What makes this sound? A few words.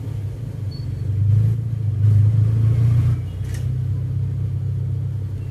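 car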